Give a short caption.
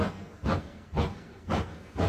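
Steam locomotive exhaust beats from Black 5 4-6-0 No. 45212, a two-cylinder engine, pulling away.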